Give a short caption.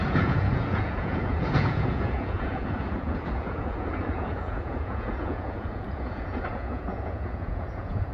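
Norfolk Southern freight train's cars rolling away over the rails.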